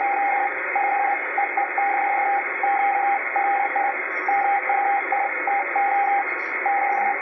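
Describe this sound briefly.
Morse code (CW) from an amateur radio transceiver's speaker: a single steady beep keyed on and off in dots and dashes at a brisk, even pace. Constant receiver hiss runs underneath.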